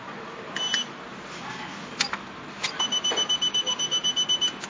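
Daytech wireless coaster restaurant pager beeping: one short high beep about a second in, a few light clicks of buttons being pressed, then a rapid run of about a dozen beeps at the same pitch, roughly seven a second, for under two seconds. This is the pager's buzzer reminder sounding.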